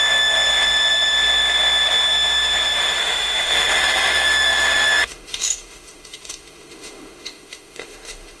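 Small electric drill running at a steady high whine as it bores into the diecast truck's base, growing a little louder near four seconds and cutting off abruptly about five seconds in. Faint clicks of handling the metal casting follow.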